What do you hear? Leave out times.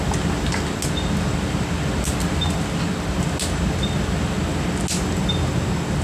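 Yard-long beans snapped by hand into pieces over a clay mortar: about eight sharp, irregularly spaced snaps.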